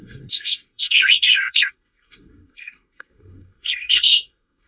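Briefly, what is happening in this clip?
Pet budgerigars chirping and warbling in irregular bursts.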